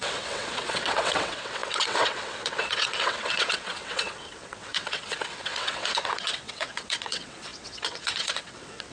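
Camp gear being handled: rustling at first, then a long irregular run of sharp clicks and taps as a folding tripod stand's legs and latches are opened, with the loudest clicks near the end.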